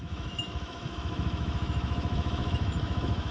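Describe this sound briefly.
An engine running at a steady idle, with an even low pulsing throughout.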